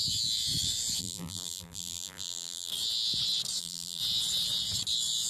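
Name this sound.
cicada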